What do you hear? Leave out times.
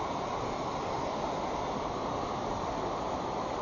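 Steady rushing roar of a gas torch flame and the fire it has set on a plastic drip coffee maker, burning evenly without break.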